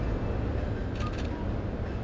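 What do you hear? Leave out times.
Busy street ambience: a steady low rumble of traffic.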